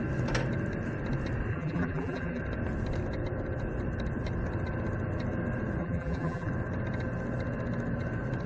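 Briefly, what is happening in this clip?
Steady low background hum.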